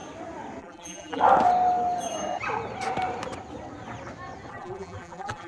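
An animal call, about a second long and slightly falling in pitch, about a second in, followed by a weaker call and a few small high chirps.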